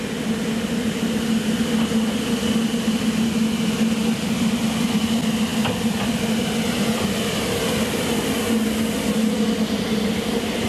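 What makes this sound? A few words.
steam train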